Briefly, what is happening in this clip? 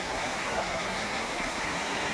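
Heavy rain pouring down steadily, a dense unbroken hiss of falling water.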